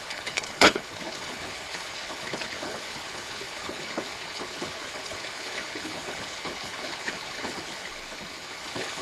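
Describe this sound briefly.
Steady patter of light rain, with occasional clinks and knocks of metal camp cookware being handled on a wooden table, mostly in the first two-thirds.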